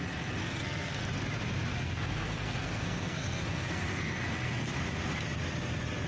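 Steady street traffic noise, with motorcycles passing by on the road.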